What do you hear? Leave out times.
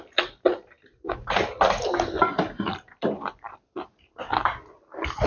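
Wet, smacking eating sounds.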